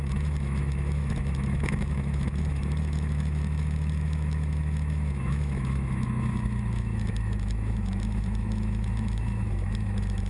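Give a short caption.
Early-1980s Suzuki 125 motorcycle engine running while the bike is ridden, its pitch rising and falling with throttle and gear changes.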